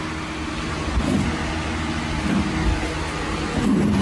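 Steady low background rumble of room tone, with a faint knock about a second in and another near three seconds.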